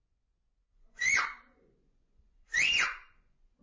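Two short, loud, rising whistle-like calls, about a second and a half apart.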